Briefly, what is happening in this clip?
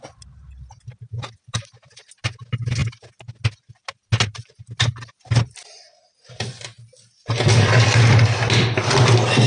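Metal winch parts clinking and knocking as they are handled on a workbench.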